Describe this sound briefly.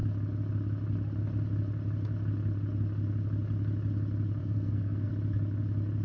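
Car engine idling steadily, its exhaust running through freshly fitted long-tube headers.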